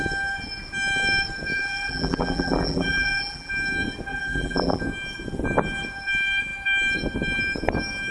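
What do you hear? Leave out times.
A blasting warning siren holding one steady, unbroken tone, while gusty wind buffets the microphone.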